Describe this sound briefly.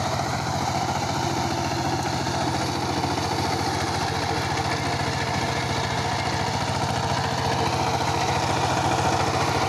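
Two-wheel power tiller's single-cylinder diesel engine running steadily under load as its rotary tiller works dry stubble soil.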